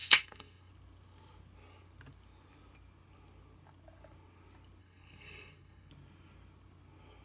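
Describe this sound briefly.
A can of Boddingtons Pub Ale cracked open by its ring-pull.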